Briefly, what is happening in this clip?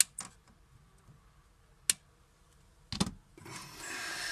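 Small clicks and taps of a circuit board, wires and a soldering iron being handled in an open metal case.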